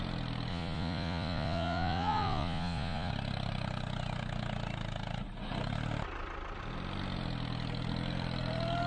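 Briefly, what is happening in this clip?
Tractor engine running steadily, with the sound stepping up soon after it begins.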